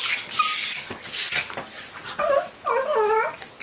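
Two small dogs play-fighting, making high-pitched gliding squeals through the first second and a half, then two shorter whiny, wavering calls about halfway through, with a few faint rustles and clicks.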